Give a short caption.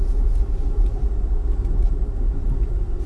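Steady low rumble of an Amtrak Empire Builder passenger car riding the rails, heard from inside the car while under way.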